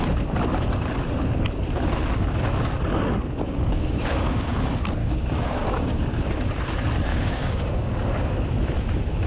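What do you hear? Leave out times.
Wind buffeting the microphone of a camera on a mountain bike riding fast down a dirt trail, with frequent knocks and rattles from the bike over bumps.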